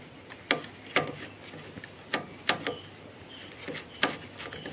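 About half a dozen sharp metallic clicks, irregularly spaced, as a chainsaw chain is shifted and clamped link by link in a chain-sharpening jig; the grinding wheel is not running.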